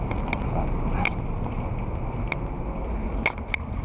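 Several sharp, irregular clicks and knocks over a steady background hiss, the loudest two close together near the end.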